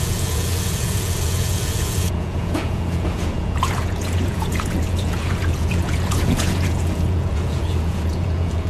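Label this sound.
running water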